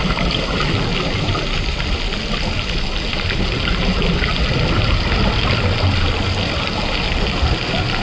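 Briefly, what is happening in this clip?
Underwater ambience heard through a diving camera's housing: a steady hiss with fine crackle and uneven low bubbling gurgles from scuba divers' exhaled bubbles.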